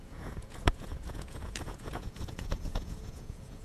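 A deck of tarot cards being shuffled by hand: irregular soft taps and flicks of cards against each other, with one sharper tap about a second in.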